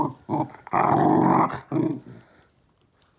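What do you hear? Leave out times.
Small dogs growling as they play-fight, in short growls.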